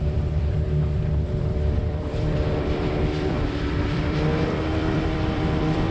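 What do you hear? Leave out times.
A 15 hp Yamaha Enduro two-stroke outboard pushes a rigid-inflatable dinghy along at speed.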